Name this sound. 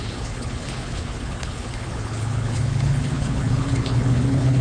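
engine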